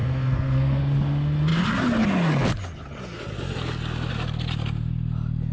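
Motorcycle engine running steadily, then its revs flare up and fall away as the bike low-sides, with a loud scraping of the bike and rider sliding on asphalt about two seconds in. The scraping fades over the next two seconds, and an engine keeps running steadily after it.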